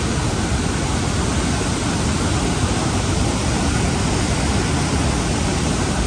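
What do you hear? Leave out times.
Chenab River floodwater pouring through the open sluice gates of a barrage and churning below it.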